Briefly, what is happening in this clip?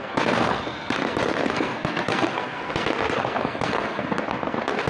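Fireworks display: dense, rapid crackling and popping from crackling-star shells bursting overhead, easing briefly a couple of times before picking up again.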